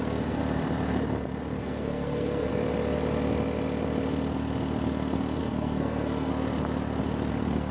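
Suzuki RC100's two-stroke single-cylinder engine running at a steady pace on the move, heard from the bike itself.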